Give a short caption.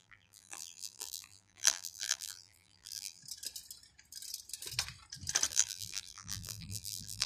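Footsteps crunching on dirt and loose grit, with clicks and rubbing of a handheld phone against its microphone.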